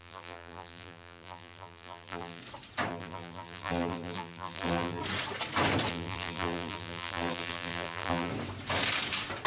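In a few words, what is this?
rice thresher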